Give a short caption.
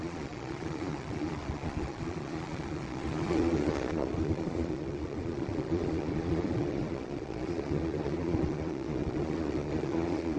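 Strong wind and heavy seas breaking against a bulk carrier's bow, with wind buffeting the microphone. The noise is steady and swells now and then as gusts and waves come through.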